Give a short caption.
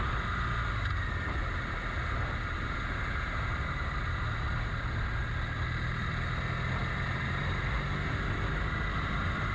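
Motorcycle engine running steadily while riding along, recorded on board, with a constant low rumble and a pitch that drifts a little up and down.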